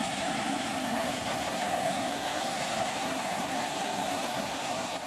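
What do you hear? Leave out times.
Aviatika ultralight's propeller engine running as it taxis: a loud, steady aircraft-engine rush.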